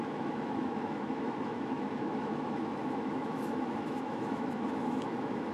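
Steady low background hum, with a few faint light clicks around three and a half to five and a half seconds in.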